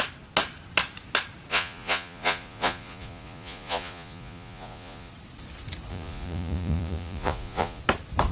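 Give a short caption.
Turley Model 23 Snake Eater knife chopping and splitting firewood.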